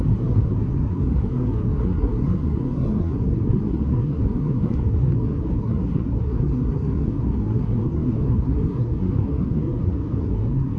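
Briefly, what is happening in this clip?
Cabin noise inside a Boeing 737 MAX 8 in flight: a steady low rumble of airflow and the CFM LEAP-1B engines, with a faint steady hum above it.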